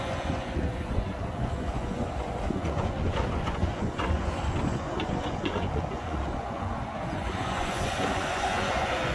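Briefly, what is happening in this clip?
Cat hydraulic excavator's diesel engine running under working load, with a steady hydraulic whine, as it digs and swings.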